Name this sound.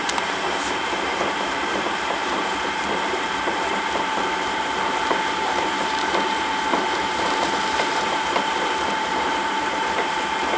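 lathe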